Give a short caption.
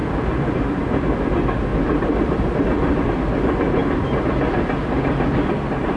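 A steady, continuous rumbling noise with a fine rattling texture, as of heavy running machinery, holding at an even level throughout.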